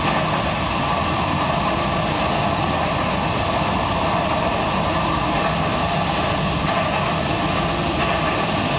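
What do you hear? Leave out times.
Osaka Metro series 70 linear-motor subway train running at speed through a tunnel, heard from inside a motor car: steady running noise of the wheels on the rails and the car in the tunnel.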